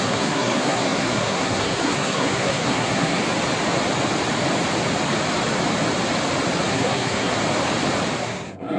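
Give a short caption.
Waterfall.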